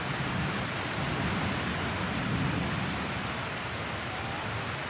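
Heavy storm rain pouring down on trees and foliage: a steady, dense hiss, with a low rumble swelling and fading over the first few seconds.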